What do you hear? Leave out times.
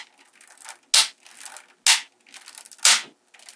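Small magnetic balls clicking as they snap onto a panel of other magnetic balls: sharp, irregular single clicks, with softer scraping between them.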